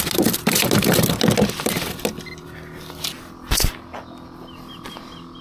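A quick, loud run of knocks and rattles lasting about three seconds, then a single thump about three and a half seconds in, over a faint steady hum.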